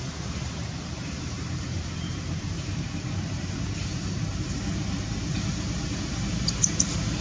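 Steady low outdoor background rumble with a faint hum, and a few short high ticks about six seconds in.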